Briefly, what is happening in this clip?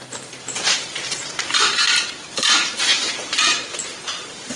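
Footsteps crunching and scraping over debris on a rubble-strewn floor, with scattered clinks like broken tile or glass shifting underfoot, at an uneven pace.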